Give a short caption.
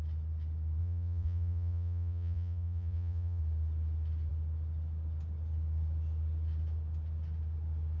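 Steady low rumble of a moving train, heard from inside the carriage, with faint light ticks now and then.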